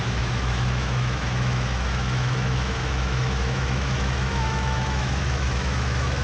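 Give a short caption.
Diesel tractor engines working hard under heavy load, a loud, steady low drone, as a chain of tractors hauls a loaded sugarcane trolley out of a field.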